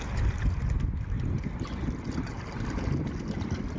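Hot water poured in a thin stream from a kettle into a plastic bucket, over a steady low rumble.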